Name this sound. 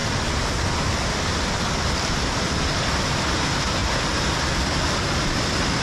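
river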